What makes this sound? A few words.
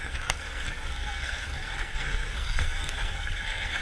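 kayak paddling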